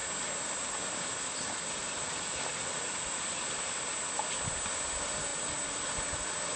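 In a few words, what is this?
cicadas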